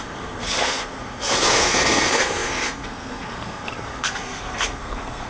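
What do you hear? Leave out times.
A person slurping instant noodles off a plate with chopsticks in three long hissing pulls.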